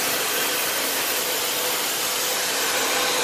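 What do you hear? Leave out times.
Kuraki AKB-13 CNC horizontal boring mill running: a steady whirring hiss with a constant hum-like tone underneath.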